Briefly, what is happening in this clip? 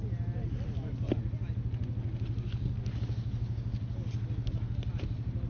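Cardboard LP sleeves being flipped through by hand in a record crate.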